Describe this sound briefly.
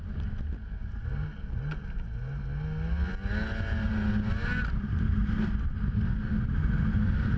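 Ski-Doo XRS snowmobile engine running under throttle while riding, its pitch sweeping up as it revs several times.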